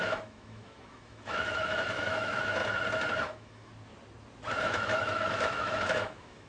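Food processor motor running in pulses: three runs of one to two seconds each, with a steady whine and short pauses between them. It is pulsing flour, butter and water into pie dough, short pulses so that the dough isn't overworked, and the dough is clumping together.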